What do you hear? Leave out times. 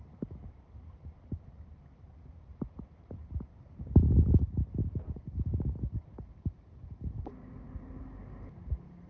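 Wind buffeting the microphone in irregular low thumps and rumble.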